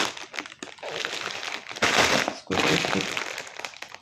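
A kraft-paper bag with a plastic window, full of dry spelt pasta, crinkling in several rustling bursts as it is handled and turned over.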